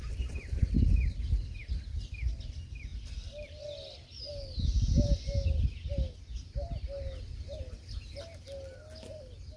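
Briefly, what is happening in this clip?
Birds calling.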